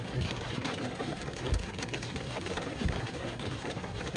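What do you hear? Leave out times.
Hail falling on grass and bare ground: a dense patter with many sharp separate impacts of hailstones.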